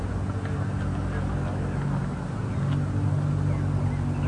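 Car engine idling with a steady low hum, growing a little louder about three seconds in.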